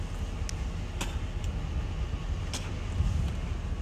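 Low steady rumble inside a car, with a few faint clicks scattered through it.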